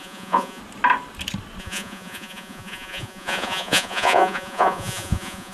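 Small metal parts and a hand tool clinking against the exposed gear-shift mechanism of a Kawasaki KDX80 engine's open transmission case. Scattered light metallic clicks, a few with a short ring, come in a busier cluster about three and a half to four and a half seconds in.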